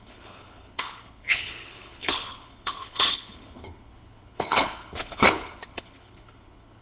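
Sharp metal clinks and clatters, about a dozen in two bursts, as a can of Vienna sausages and a utensil knock against a small stainless steel pot while the sausages are emptied into it.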